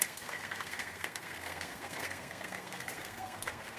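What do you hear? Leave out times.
Hail and rain coming down hard: a steady patter with many sharp clicks of hailstones striking hard surfaces.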